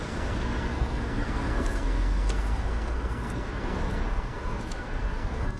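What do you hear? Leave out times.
City street traffic heard from a moving bicycle.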